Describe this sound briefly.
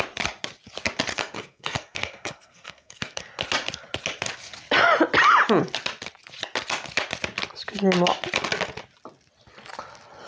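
A deck of oracle cards being shuffled by hand.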